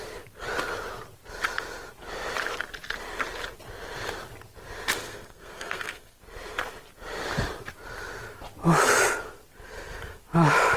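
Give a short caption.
A man breathing hard and wheezing from the exertion of a steep climb.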